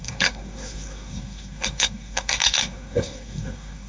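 Small handling clicks and taps as hands work a knitted tube and its yarn. A few come near the start, then a quick run of them from about two seconds in to nearly three seconds.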